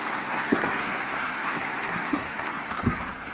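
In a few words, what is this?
audience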